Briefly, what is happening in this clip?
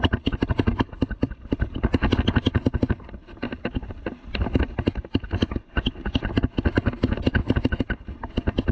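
Mountain bike clattering and rattling as it rides fast over a rough dirt trail, tyres on dirt under a dense run of knocks and rattles.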